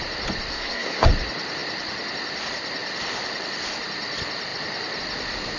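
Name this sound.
crickets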